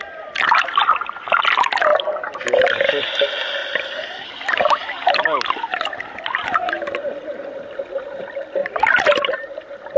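Water sloshing and gurgling around a camera held just under the surface, with muffled voices from above the water coming in short bursts. A steady hum runs under the second half.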